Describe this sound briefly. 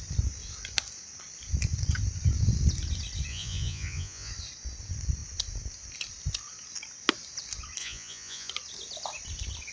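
Outdoor ambience with a steady high insect drone, faint bird chirps and scattered small clicks. Quiet chewing of fried fish is heard, broken by several low rumbling bumps.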